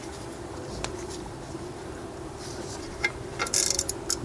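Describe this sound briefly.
Short, irregular scraping and ratchet clicks as a T30 Torx screw is run in to hold a brake rotor on the hub with a quarter-inch driver.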